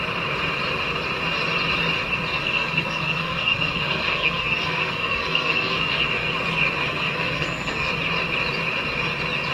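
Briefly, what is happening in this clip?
Freight train of black tank cars rolling steadily past, heard as played back through a laptop's speakers and re-recorded, with a constant high whine over the rolling noise.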